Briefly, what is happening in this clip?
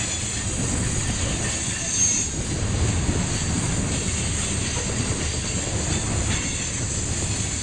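Covered hopper cars of a grain train rolling past, a steady heavy rumble of steel wheels on rail with faint high wheel squeal coming and going.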